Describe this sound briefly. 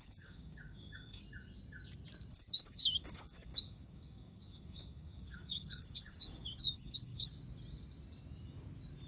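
Cikrak daun (a leaf warbler) singing in a cage.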